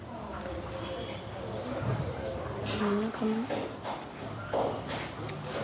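Crickets trilling, a steady high-pitched tone that runs on unchanged, with a brief low murmur of voices about three seconds in.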